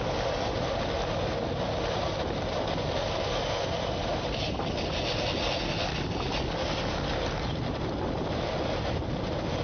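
Steady rumble of travel at speed with wind on the microphone, continuous and unbroken.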